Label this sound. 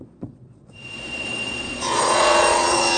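table saw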